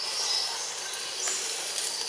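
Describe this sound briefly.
Tropical forest ambience.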